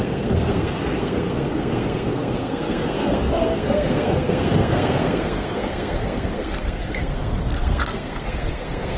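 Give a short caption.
Sea waves washing and breaking against shoreline rocks, with wind buffeting the microphone.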